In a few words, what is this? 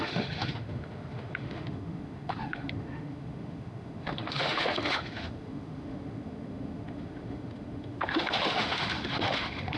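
fish splashing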